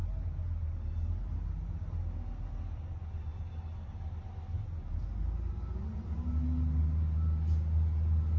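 Low, steady rumble of heavy diesel engines, heard from inside a truck cab. About six seconds in it grows louder and takes on a clearer engine note as the SDLG wheel loader working beside the dump truck comes under load.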